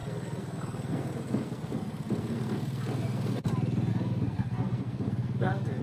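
Small motorcycle engine running at low speed close by, with people talking around it; the sound breaks off a little past halfway and comes back louder.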